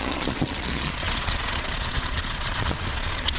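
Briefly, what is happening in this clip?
Wind buffeting the microphone and road noise from riding a bicycle along a country road, with a steady low hum in parts.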